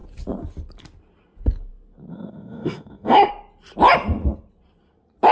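Small dog barking in play: a low growl, then four loud, sharp barks in the second half.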